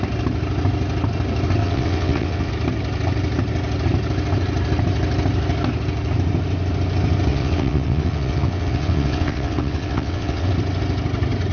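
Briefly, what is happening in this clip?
Continental R975-C1 nine-cylinder radial engine from an M4 Sherman tank running on a test stand, on its first successful run after a new supercharger bearing and impeller. It runs steadily.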